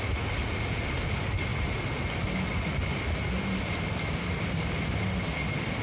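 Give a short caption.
Steady rain falling on an open tiled rooftop, an even hiss with scattered sharper ticks of single drops.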